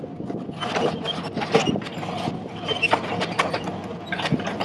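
Sany SY50U mini excavator working a brush pile: irregular cracking and snapping of branches and knocks of the bucket and thumb in the debris, over the machine's steady running.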